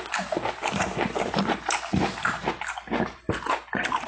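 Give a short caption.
A mouthful of crunchy salad being chewed close to a clip-on microphone.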